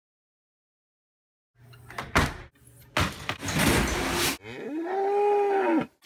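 A couple of seconds of silence, then metallic clattering and bangs from a stainless-steel commercial dishwasher. A cow then moos once, a long call that rises and falls in pitch.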